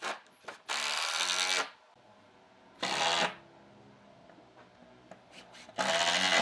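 Makita cordless impact driver driving wood screws into pine in short runs: two brief blips and a run of about a second near the start, then half-second runs about three and six seconds in.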